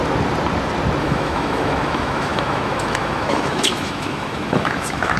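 Outdoor tennis-court ambience: a steady murmur of background noise, with a cluster of sharp ticks and short high-pitched sounds starting near the end.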